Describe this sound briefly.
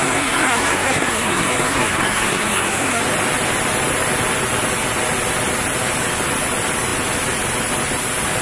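Stovetop aluminium pressure cooker whistling: steam escaping from its weight valve in a loud, steady hiss, the sign that it is at full pressure.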